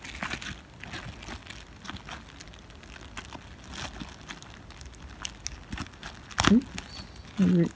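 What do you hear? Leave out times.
Thin plastic bag crinkling and rustling in a run of small crackles as hands handle it and pick at its tied knot.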